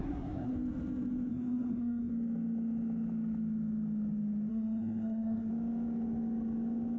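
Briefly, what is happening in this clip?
Onboard sound of a Kawasaki superbike engine racing on track, its pitch climbing under throttle and falling away through the corners.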